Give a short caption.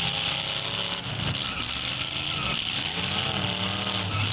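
Several V8 demolition-derby cars running hard together, their engines revving up and down, with a few faint knocks from the cars pushing and hitting each other.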